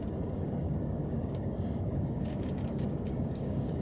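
Steady low rumble of a vehicle's engine and tyres, heard from inside the cabin while it drives slowly.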